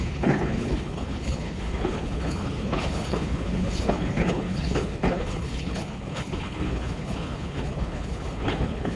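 Steam locomotive running, with sharp beats about twice a second over a steady low rumble.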